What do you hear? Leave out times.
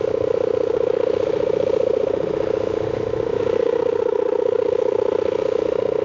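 Sendaren kite hummer of the gerr type, its tuned plastic mika ribbon vibrating in the wind on a kite flying high: a loud, steady buzzing drone whose pitch wavers a little.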